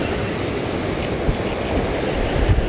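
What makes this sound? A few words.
surf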